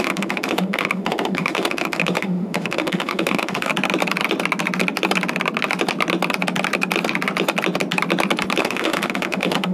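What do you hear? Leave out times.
Typing on an Epomaker TH98 mechanical keyboard fitted with stock, unlubed Cherry MX Red linear switches.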